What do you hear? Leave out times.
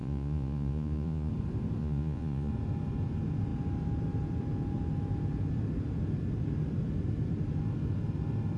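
GE90-115B turbofan of a Boeing 777-300ER at climb thrust, heard from inside the cabin just after take-off.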